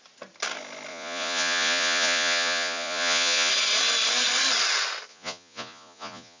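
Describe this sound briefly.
Electric drill drilling out the rivets that hold a fan into a metal power-supply case, with a bit a little smaller than the rivets.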